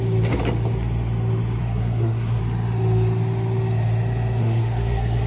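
Kubota KX040-4 mini excavator's diesel engine running steadily under work, with a higher hydraulic whine that comes and goes as the boom and bucket move. A brief clatter of dirt and roots comes shortly after the start.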